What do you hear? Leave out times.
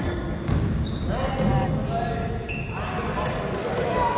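Basketball game in a gym: indistinct voices of players and spectators ringing in the large hall, with a basketball being dribbled on the hardwood floor.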